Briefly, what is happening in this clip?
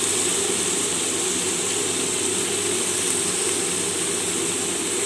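Shrimp and sliced patola (sponge gourd) sizzling steadily in an aluminium wok, stirred now and then with a wooden spatula that scrapes lightly against the pan.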